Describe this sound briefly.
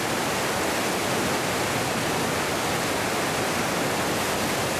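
Whitewater of the Lava Falls rapid on the Colorado River rushing steadily.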